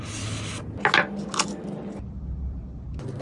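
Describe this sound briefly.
Handling of computer parts in their plastic and cardboard packaging: scattered taps, clicks and rustles.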